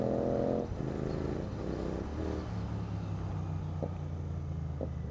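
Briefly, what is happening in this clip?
Royal Enfield Continental GT 650's parallel-twin engine pulling up through the revs under throttle.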